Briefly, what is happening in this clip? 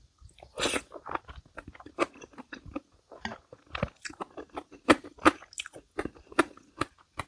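A person chewing and crunching food: dense runs of crisp bites and chewing clicks, broken by two short pauses.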